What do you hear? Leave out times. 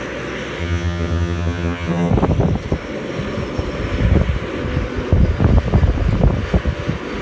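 Truck-mounted crane's diesel engine running steadily as it lifts a sailboat in slings.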